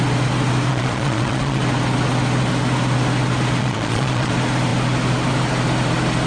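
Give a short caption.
A homemade magnet-engine rig running steadily: an electric motor turns a crankshaft and flywheel that swing magnet assemblies back and forth and drive 24 V scooter motors used as generators.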